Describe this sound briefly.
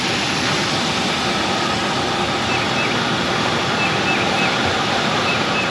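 Steady rushing noise of an activated-sludge treatment basin's equipment and moving water, outdoors at the plant.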